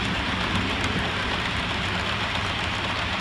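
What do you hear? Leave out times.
OO gauge model trains running on the layout: a steady hiss of wheels rolling on the rails.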